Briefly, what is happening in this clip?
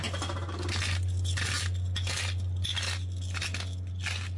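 Black pepper being ground.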